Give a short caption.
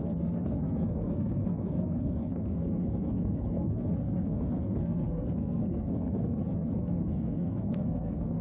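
Steady cabin rumble of a Boeing 737-800 rolling on the ground, heard from a window seat over the wing: the CFM56 engines running and the airframe and wheels rumbling, with no change in pitch or level.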